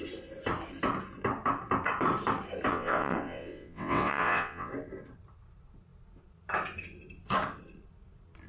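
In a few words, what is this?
pot stirring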